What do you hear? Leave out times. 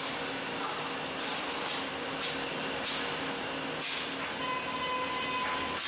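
A 2008 Haas SL-20 CNC lathe running, its spindle turning a part held in the chuck while the turret tooling works it. A steady mechanical hum and whir with a few steady tones, broken by occasional short clicks and knocks.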